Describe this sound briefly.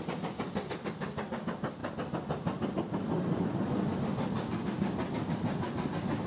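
A steam locomotive approaches and passes with rapid, regular exhaust beats.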